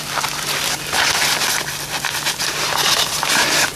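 Hands rummaging in a fabric first-aid pouch: uneven rustling with a few light clicks as a small plastic eye-drop bottle is pulled out.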